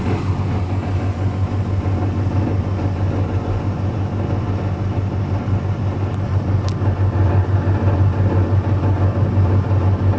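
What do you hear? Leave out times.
Luxor WM 1042 front-loading washing machine running its spin with an unbalanced load, the laundry bunched to one side of the drum: a steady motor hum under a rough, wavering drum rumble.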